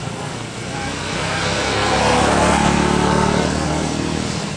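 A motor vehicle passing on the road, its engine growing louder to a peak about two and a half seconds in, then fading away.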